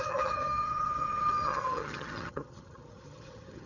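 A rooster crowing once: a few short rising notes, then a long held note that drops at the end. A short click follows.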